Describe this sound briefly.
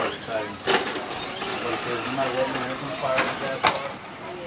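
Electric radio-controlled short-course trucks driving on a dirt track, their motors and drivetrains whining up and down in pitch with the throttle, with a few sharp knocks scattered through.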